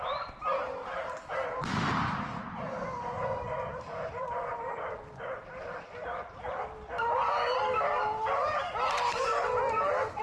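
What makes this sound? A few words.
dogs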